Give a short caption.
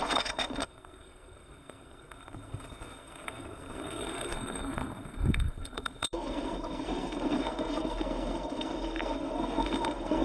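Mountain bike riding noise heard from the bike itself.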